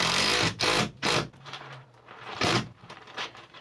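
Cordless drill driving a screw into a wooden cleat: one long run of the drill at the start, then shorter trigger bursts about a second in and again near the middle.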